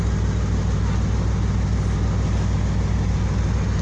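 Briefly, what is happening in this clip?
Diesel train standing at the platform with its diesel engines idling: a steady deep hum that holds unchanged.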